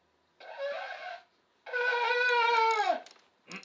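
Two high-pitched cries: a short one about half a second in, then a longer held one that falls in pitch as it ends.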